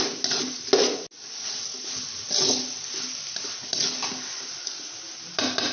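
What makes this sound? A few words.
ladle stirring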